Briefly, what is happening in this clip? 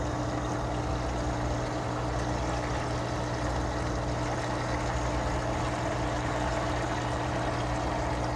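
Aquarium water running steadily from a siphon hose into a Fluval FX6 canister filter, filling the canister to prime it, over a faint steady low hum.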